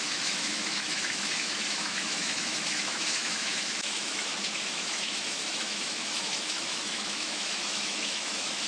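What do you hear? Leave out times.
Heavy rain pouring down steadily on pavement and foliage, a dense, even hiss.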